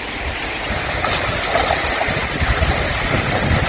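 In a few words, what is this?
river water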